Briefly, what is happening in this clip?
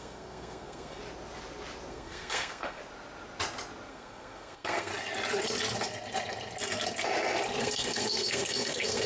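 Tap water running into a kitchen sink.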